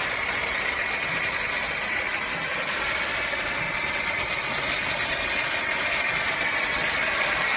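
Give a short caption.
Pressure washer running steadily while its foam cannon sprays, a continuous hissing spray over the machine's running hum.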